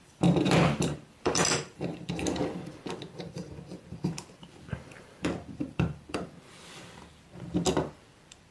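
Hard plastic parts of a DC circuit breaker being handled: its case and detached lid clack, with two sharp knocks about a half and one and a half seconds in, then lighter scattered clicks and rattles.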